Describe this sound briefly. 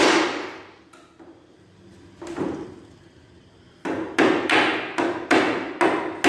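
Hammer nailing wooden slats.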